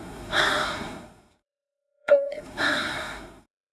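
Two breathy sighs, each lasting about a second, with a single short chime-like note ringing just before the second one.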